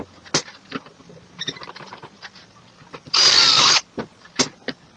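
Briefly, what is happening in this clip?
Cordless drill boring pocket holes through a pocket-hole jig into 15 mm melamine board.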